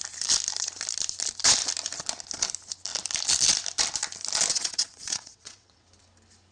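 Foil wrapper of a 2011 Playoff Contenders football card pack being torn open and crinkled by hand: a dense crackling rustle that stops about five and a half seconds in.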